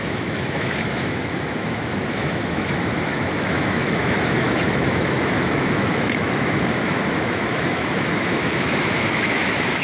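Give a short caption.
Sea surf washing steadily on the shore, with a few short sharp clicks on top.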